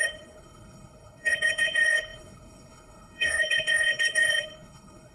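Morserino-32 Morse trainer's speaker beeping Morse code at about 15 words per minute, in three short groups about two seconds apart. The first two groups are the letter V (dit-dit-dit-dah), which marks the start of the lesson, and a longer group of dits and dahs comes near the end.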